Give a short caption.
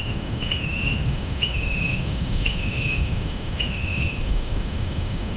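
Daytime insect chorus of cicadas and crickets: a steady high shrill drone.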